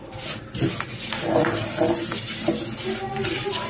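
Spatula stirring and scraping a sticky mass of roasted sesame seeds and melted sugar around a nonstick pan, in irregular scrapes and small clicks. The sesame is being mixed into the caramel for chikki.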